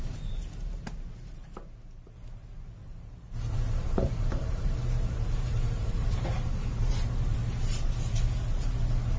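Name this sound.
spoon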